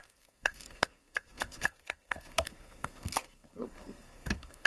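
Knives being batoned through firewood: a wooden baton knocks sharply on the knife spines, driving the blades down through the wood, in irregular strikes several a second.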